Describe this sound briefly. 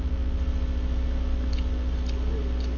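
Steady electrical mains hum from a boosted microphone, with faint chewing of a hamburger and a few soft clicks.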